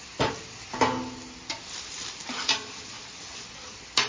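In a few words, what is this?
sizzling chicken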